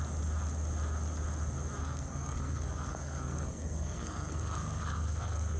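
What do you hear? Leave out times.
Baitcasting reel being cranked steadily on a lure retrieve, over a constant low rumble and a steady high-pitched whine.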